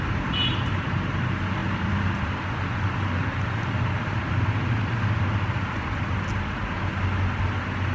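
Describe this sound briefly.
Steady low mechanical hum and rumble, unchanging in level.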